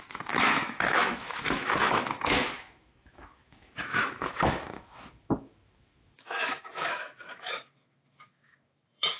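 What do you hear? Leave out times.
Unboxing noise.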